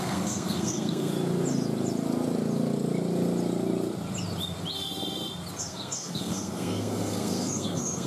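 Many caged small birds chirping and twittering in quick short calls, over the low steady rumble of passing motorbike traffic that is loudest in the first half.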